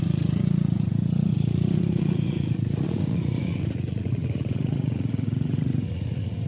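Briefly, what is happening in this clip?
Motorcycle engine running at low speed while hauling a heavy load of logs along a rough dirt track, its note swelling and easing, with clattering and scraping from the load and bike.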